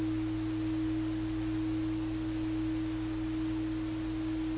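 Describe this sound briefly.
Tibetan bell tone tuned to 'Venus', ringing out as steady pure tones, one low and one higher, faint and slowly fading.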